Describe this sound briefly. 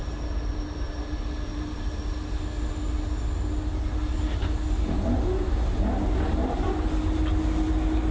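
DR class 241 (Soviet-built "Ludmilla") diesel locomotive hauling a passenger train, its engine drone and the running train growing louder as it approaches.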